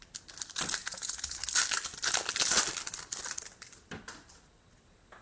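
Crinkly foil trading-card pack wrapper being torn open and crumpled by hand. The crackling is loudest between about a half and two and a half seconds in, followed by a few light taps and clicks as the cards are handled.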